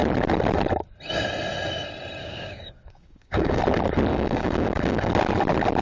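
A snorkeler breathing through a snorkel: a loud rough rushing breath, broken about half a second in by a shorter whistling, wheezy breath, with the rushing breath again from about three seconds in.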